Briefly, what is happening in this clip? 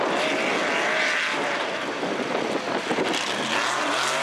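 Mega truck's engine revving hard as it races on a dirt course.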